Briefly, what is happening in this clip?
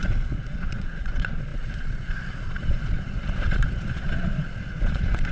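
YT Capra full-suspension mountain bike descending a rocky trail at speed: wind rushing over the camera microphone, with frequent knocks and rattles as the bike hits rocks, under a steady high buzz.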